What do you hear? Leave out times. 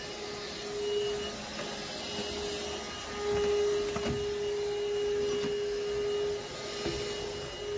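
Cordless stick vacuum cleaner running as it is pushed back and forth over a hard wood floor. Its motor gives a steady whine over a rush of air that dips briefly a few times.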